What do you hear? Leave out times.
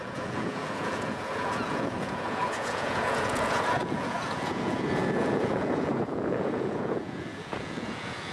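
Vintage two-axle tram (Hawa-built museum car 265) rolling past on its rails, a continuous rumble of wheels and running gear.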